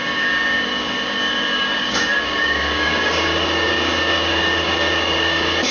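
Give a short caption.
Tesla coil powering up.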